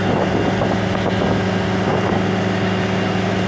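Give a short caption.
Heavy vehicle engine running at a steady idle, a low even hum.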